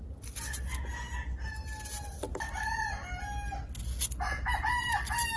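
Rooster crowing twice in the background: one long crow, then a second, louder one near the end. Behind it come a few crisp cuts as a kitchen knife slices through a red onion held in the hand.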